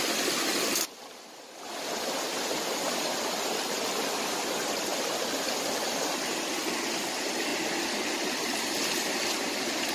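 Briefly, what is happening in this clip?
Shallow rocky stream rushing over stones: a steady watery hiss that drops away briefly a few times.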